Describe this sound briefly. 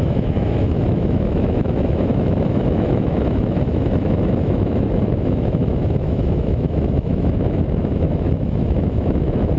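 Motorcycle riding at road speed: a steady low rush of wind on the microphone over the drone of the engine.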